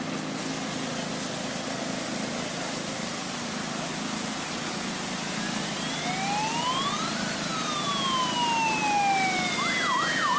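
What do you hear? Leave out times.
A steady low rumble of vehicles and crowd that slowly grows louder.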